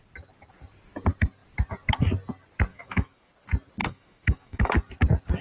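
Pen stylus tapping and scratching on a tablet surface while handwriting: a faint, irregular run of quick clicks, starting about a second in.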